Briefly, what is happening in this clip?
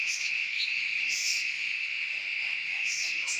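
Loud, steady insect chorus: a dense high-pitched trill that never lets up.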